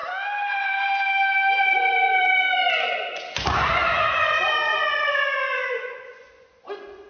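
Kendo kiai: a long, sustained shout held for over three seconds. About halfway through comes a sharp crack as a bamboo shinai strikes the kote (wrist guard), together with a stamp on the wooden floor. A second long shout then falls away, and a short shout comes near the end.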